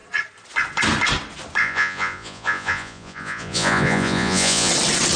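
Pet duck giving several short quacks, then a bathtub faucet turned on about three and a half seconds in, its water running steadily.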